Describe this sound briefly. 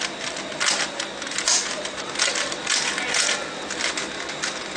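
Mini DaYan + MF8 4x4 plastic speed cube, unmodified and not broken in, being turned by hand during a solve: irregular sharp plastic clicks of layer turns.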